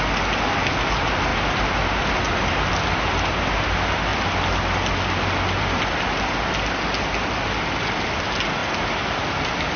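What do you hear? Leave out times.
Heavy rain pouring steadily onto a paved street and trees.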